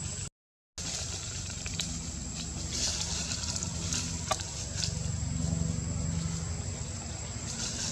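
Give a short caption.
Steady outdoor background noise: a low rumble with a thin, steady high tone over it and a few faint clicks.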